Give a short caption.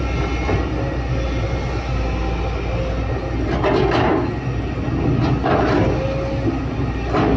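Sumitomo hydraulic excavator's diesel engine running steadily under load, with a faint steady whine. It is broken by irregular loud metallic clanks and thumps as the bucket digs into the soil bank.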